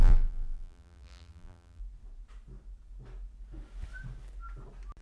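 Handling thumps and knocks from the recording camera being moved and reframed. A heavy thump comes just after the start, lighter knocks follow, and a second cluster of thumps comes near the end.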